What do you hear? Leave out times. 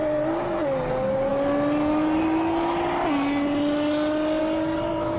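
Bugatti Veyron's quad-turbocharged W16 engine heard from inside the cabin under hard acceleration.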